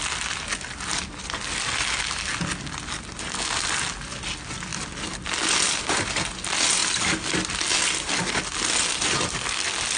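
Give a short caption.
Foam-bead slime (floam) being stretched and squeezed by hand, making a dense, continuous crackling.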